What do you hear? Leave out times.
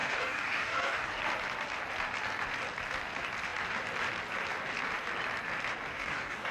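A large audience applauding, with many scattered voices mixed into the clapping.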